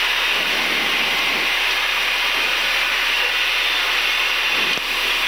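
Steady rush of cockpit noise in a Cessna Citation business jet climbing just after takeoff: the engines at climb power and the airflow over the airframe.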